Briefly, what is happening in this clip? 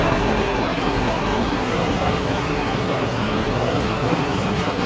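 Steady rushing roar of a fast, silty river running through whitewater rapids.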